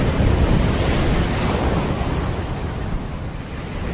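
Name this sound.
ocean waves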